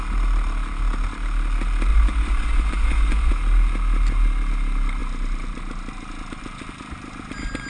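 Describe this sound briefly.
Off-road motorcycle engines running along a rough dirt trail, the engine sound rising and falling with the throttle over heavy low wind rumble on the microphone.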